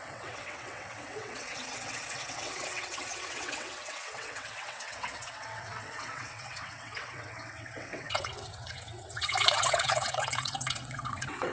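Coconut milk poured from a bowl through a small plastic strainer into an aluminium pot, trickling and splashing, with a louder, heavier pour near the end.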